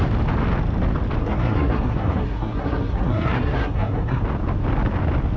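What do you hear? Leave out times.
Wind buffeting a helmet-mounted camera while riding a Tao TBR7 250cc dual-sport motorcycle, with the bike's engine running underneath.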